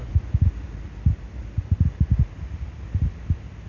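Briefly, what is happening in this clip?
A vehicle driving over a rough gravel road, heard from inside the cab.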